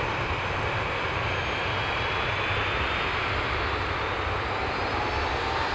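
Boeing 737-900's CFM56 jet engines running at low power as the airliner taxis and turns onto the runway: a steady hiss with a faint whine rising slowly in pitch.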